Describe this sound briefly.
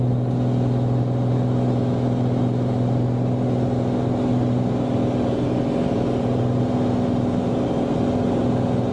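Cirrus SR22T's turbocharged six-cylinder Continental engine and propeller running at climb power, heard from inside the cabin as a steady drone.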